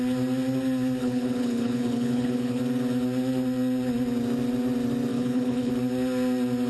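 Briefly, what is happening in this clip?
Buzzing whine of a DJI F450 quadcopter's four electric motors and propellers, heard from the GoPro on its frame as it hovers. The pitch wavers slightly as the motors keep adjusting speed to hold position.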